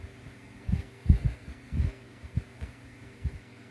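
Soft, irregular low thumps and lip pops of a man drawing on a cigar held at his lips, over a faint steady hum.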